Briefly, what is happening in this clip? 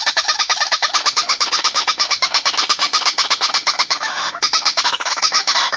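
White-breasted waterhen calls from a bird-trapping lure recording.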